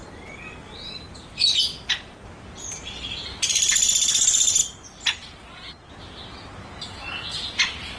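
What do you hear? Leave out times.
Woodpecker calling.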